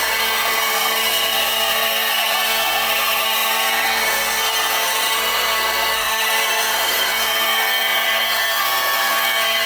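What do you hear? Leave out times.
Genesis heat gun blowing steadily on its low setting to warm a pad's adhesive: an even whirring hiss with thin whining tones that holds unchanged throughout.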